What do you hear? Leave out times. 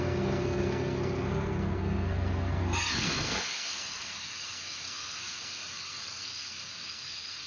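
Truck-mounted air compressor running with a steady hum.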